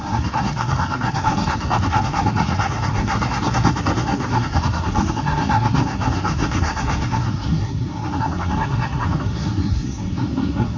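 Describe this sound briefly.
Graphite pencil shading on paper: rapid back-and-forth scratching strokes that pause briefly a few times, over a steady low rumble.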